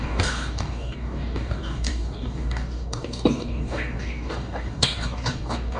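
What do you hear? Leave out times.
Close-miked eating sounds: wet chewing and lip-smacking on steak salad, an irregular stream of short clicks and smacks over a low steady hum.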